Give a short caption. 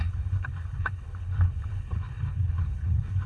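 Wind rumbling on the microphone of a camera mounted on a small sailing dinghy under way, with water washing along the hull.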